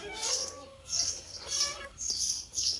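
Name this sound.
puppy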